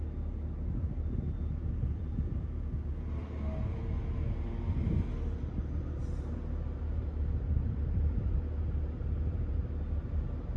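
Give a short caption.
Diesel engine of the excavator carrying the quick coupler idling steadily.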